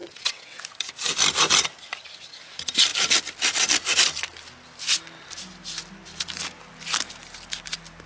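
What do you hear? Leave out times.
Hand saw cutting through a thin wooden branch: a few scattered strokes early.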